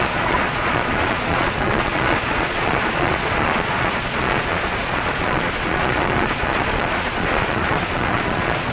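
Band playing loudly: several large double-headed drums beaten fast with sticks, with a saxophone playing over them.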